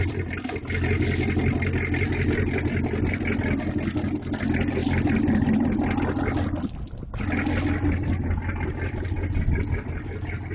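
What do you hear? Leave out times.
Fuel-injected PCM 6.0L V-8 inboard of a wooden Chris Craft runabout running steadily at idle on the trailer, its wet exhaust spilling cooling water out of the transom outlets.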